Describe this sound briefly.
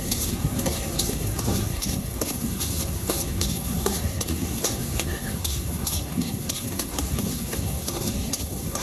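A metal ladle scraping and clacking against a large aluminium wok as diced carrots and green beans are stir-fried, with oil sizzling underneath throughout.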